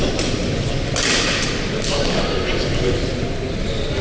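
A badminton racket strikes a shuttlecock once, about a second in, with a sharp crack that rings briefly in the gym hall. Voices murmur in the background throughout.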